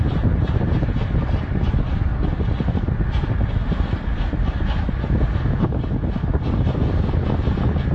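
Loud, steady rumble of road and wind noise heard from inside a moving car.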